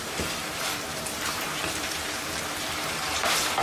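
Sliced potatoes and onion frying in plenty of oil in a frying pan: a steady sizzle, with a few quick strokes of the spatula moving and scraping through the pan near the end.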